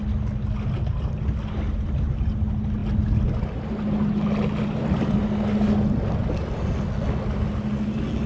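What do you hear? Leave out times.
An engine droning steadily at one even pitch, over the wash of small waves against concrete tetrapods and a low wind rumble on the microphone.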